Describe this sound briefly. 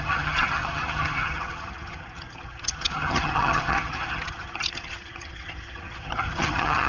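Dishwasher wash cycle heard from inside the tub: jets of water from the spray arm hitting the dishes and the camera, a dense hiss with many sharp ticks.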